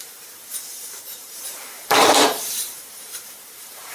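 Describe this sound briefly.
Small wooden pieces being handled.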